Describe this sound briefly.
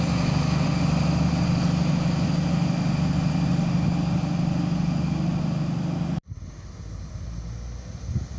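A BR 218 diesel-hydraulic locomotive hauling a double-deck regional train.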